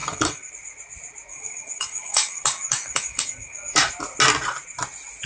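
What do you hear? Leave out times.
A metal spoon tapping the shell of a boiled balut duck egg to crack it, as sharp separate taps.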